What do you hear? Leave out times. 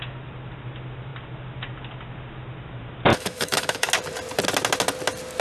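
Socket ratchet clicking in quick runs as bolts on the thermostat housing of a Jeep 4.0-litre inline six are worked loose, with a few separate metallic clicks and knocks of tools being handled first.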